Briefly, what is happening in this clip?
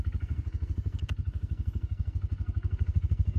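Kymco MXU300R quad bike's single-cylinder engine starting: a short crank.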